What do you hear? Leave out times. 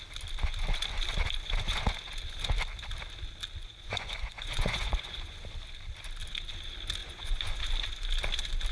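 Mountain bike descending a rough dirt trail at speed: wind buffeting the camera microphone.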